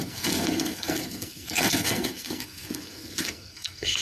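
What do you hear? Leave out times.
Footsteps and rustling on dry grass.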